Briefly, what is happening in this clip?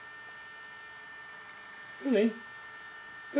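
Steady electrical hum throughout.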